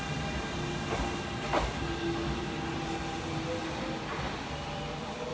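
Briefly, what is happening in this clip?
Kintetsu 6400-series electric train pulling out and accelerating away.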